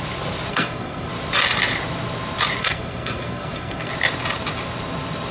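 Small plastic LEGO pieces clicking and clattering as they are handled and picked through. There is a sharp click about half a second in, a short rattle, two sharp clicks around two and a half seconds in, then a few fainter ticks.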